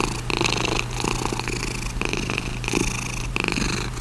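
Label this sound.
cat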